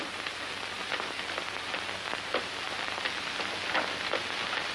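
Steady hiss with irregular sharp crackles and a faint low hum: the surface noise of a worn 1950s film soundtrack.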